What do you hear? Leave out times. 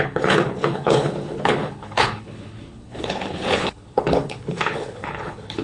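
Paper shopping bag rustling and crinkling in bursts as things are lifted out of it, with a few light knocks of objects set down on a wooden tabletop.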